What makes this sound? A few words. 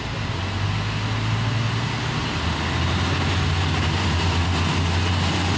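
car interior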